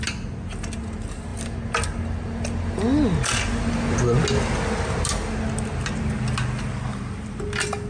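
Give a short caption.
A used Honda motorcycle engine is being worked by hand to check its gearbox.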